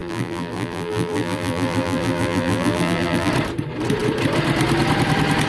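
Domestic sewing machine stitching at a steady speed, the needle running rapidly through a paper foundation guide and two layers of fabric, with a brief break about three and a half seconds in.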